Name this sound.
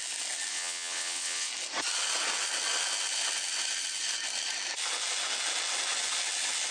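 metalworking tools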